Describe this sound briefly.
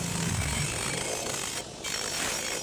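Bench grinder's wire wheel brush scouring a bent steel exhaust pipe held against it, a continuous harsh grinding as the pipe's surface is cleaned down to bare metal.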